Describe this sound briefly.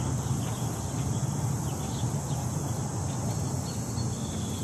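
Outdoor ambience with wind rumbling on the microphone in gusts, a constant high-pitched hiss, and a steady scatter of short, high chirps.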